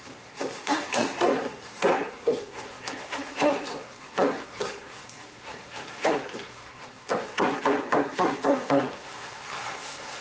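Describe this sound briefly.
Wide wood chisel paring and scraping the cheek of a white pine tenon.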